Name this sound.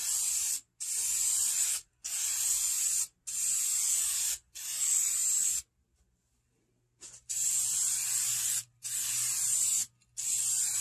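spray can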